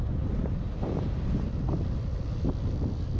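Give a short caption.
Wind buffeting the microphone of a helmet-mounted camera while cycling, a loud, steady low rumble. Frequent short small knocks are scattered through it.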